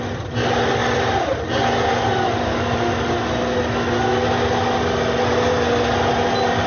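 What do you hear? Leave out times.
APQS Millie longarm quilting machine running and stitching across a canvas leader.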